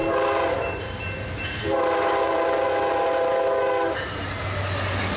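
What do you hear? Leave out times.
Amtrak GE P42DC locomotive's multi-tone air horn sounding in a long–short–long pattern.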